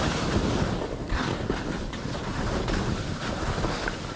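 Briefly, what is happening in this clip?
Wind rushing over the helmet or chest camera's microphone while skis scrape and carve through chopped-up snow on a steep descent, the rush swelling in uneven surges through the turns.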